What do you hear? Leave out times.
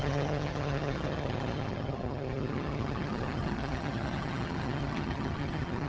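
Case IH Puma CVX tractor running with the PTO engaged, driving the Garford Robocrop in-row weeder during a rotor test.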